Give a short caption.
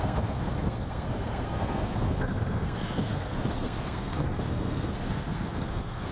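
Wind buffeting the microphone of a GoPro on a moving car, over the steady road and tyre noise of the car driving along a street.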